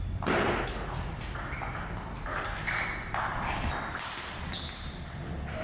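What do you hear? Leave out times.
Table tennis ball clicking back and forth off the bats and the table in rallies, with short pauses between points, echoing in a large hall.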